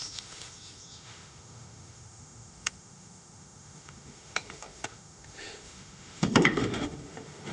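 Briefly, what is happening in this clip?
Hand tools working bolts on the steel skid shoe of a hay mower's cutter head.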